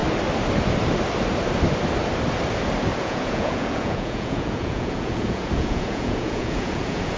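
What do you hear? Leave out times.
Ocean surf washing onto a sandy beach.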